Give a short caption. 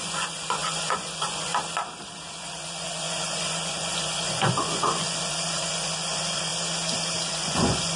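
Chopped onion and garlic sizzling steadily as they fry in a little oil in an aluminium pan.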